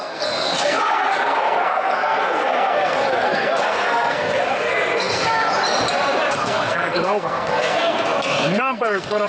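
Live basketball play in a gym: a ball bouncing on the hardwood court amid players' footsteps, with voices from players, benches and spectators ringing in the hall.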